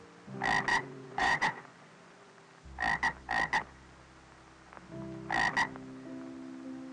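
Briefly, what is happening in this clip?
A frog croaking in short calls, about a dozen of them and mostly in quick pairs, over the steady rush of a stream.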